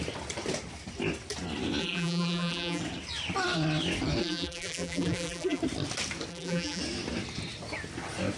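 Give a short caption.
Domestic pigs grunting repeatedly in short bouts, with a few brief clicks among them.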